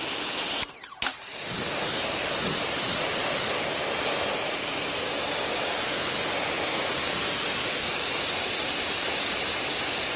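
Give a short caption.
Pressure washer spray gun blasting water onto an alloy wheel, rinsing off the wheel cleaner.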